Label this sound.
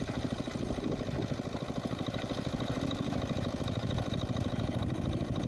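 engine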